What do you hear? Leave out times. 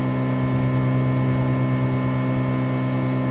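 Steady electrical mains hum: a low buzz with a stack of evenly spaced overtones that never changes, and no other sound.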